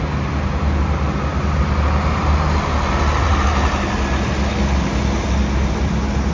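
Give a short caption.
Large diesel farm tractors running and driving slowly past one after another, a steady low engine note that swells as each one passes close.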